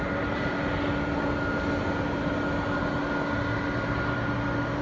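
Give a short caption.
Steady jet engine noise from airliners taxiing at idle: an even rumble with a constant low hum and a fainter steady whine above it.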